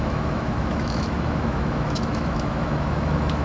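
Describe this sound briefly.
Steady mechanical drone of rooftop HVAC equipment running, a constant hum with a rushing air-like noise. A few faint clicks come from wires being worked into a GFCI receptacle.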